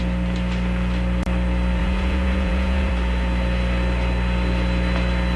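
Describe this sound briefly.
Steady electrical mains hum with hiss on an open broadcast audio line between air-to-ground transmissions, slowly growing louder.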